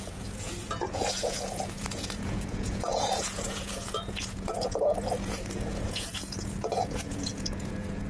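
Metal spatula scraping and knocking against a steel wok as fried eggplant slices are lifted out of sizzling mustard oil, with a few separate knocks about two seconds apart over a steady frying hiss.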